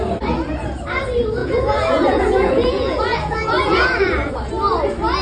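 Several children talking and calling out over the general chatter of a crowd, with many voices overlapping and their pitch swooping up and down.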